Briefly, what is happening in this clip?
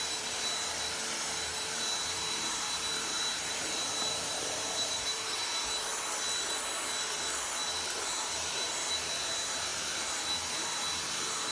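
G-Tech cordless handheld vacuum cleaner running steadily while vacuuming stair carpet, with a steady high-pitched whine over its airflow noise.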